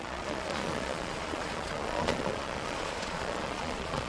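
Steady wash of splashing pool water from swimming players, with wind on the microphone, faint distant voices and a few light knocks.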